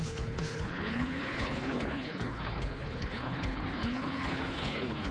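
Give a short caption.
Ski-Doo Renegade 850 two-stroke snowmobile engine revving hard through deep powder, its pitch rising and falling again and again as the throttle is worked.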